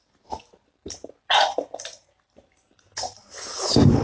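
Eating and mouth noises over chili-hot chicken feet: a few soft lip smacks, a short hissing breath about one and a half seconds in, then a loud rush of breath near the end, a reaction to the chili heat.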